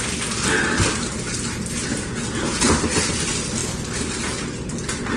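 Small plastic wrappers of hard candies crinkling as they are torn open and unwrapped, in short scattered crackles.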